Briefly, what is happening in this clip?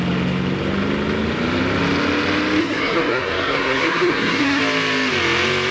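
Supercharged engine of a modified 4x4 pulling truck at full throttle, dragging the weight sled.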